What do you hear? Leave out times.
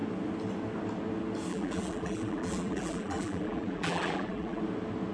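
A chef's knife is honed on a sharpening steel in a quick run of about six light strokes, with three loud knocks as the tools are picked up and set down. A steady machine hum runs underneath.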